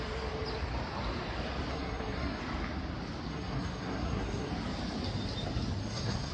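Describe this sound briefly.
Steady city traffic noise: vehicles running along a street in a continuous low rumble, with no single event standing out.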